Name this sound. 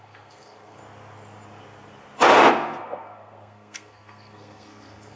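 pistol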